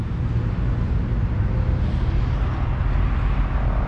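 Steady low outdoor rumble with a faint hiss above it, even in level throughout.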